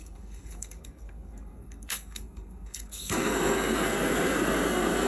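A handheld jet-flame torch lighter is lit with a click about three seconds in, and its flame then hisses steadily. Before that come light handling clicks and one sharp click.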